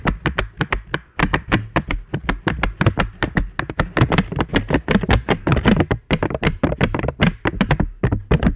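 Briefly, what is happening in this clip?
A small sheet of green paper crinkled and rubbed right against a microphone's grille.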